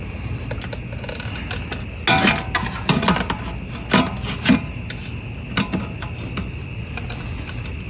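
Scattered light clicks and knocks of a wrench and bleed hose being handled at a brake bleeder screw, clustered in the middle, over a faint steady high hum.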